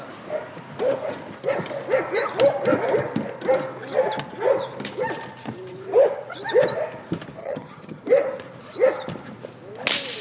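Young dog biting and tugging on a bite pillow, giving a run of short, high whining yelps in quick succession. Sharp cracks and slaps are heard among them, the loudest about ten seconds in.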